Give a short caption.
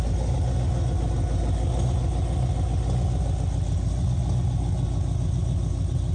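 Modified V8 engine of a 1972 Holden HQ Monaro idling steadily.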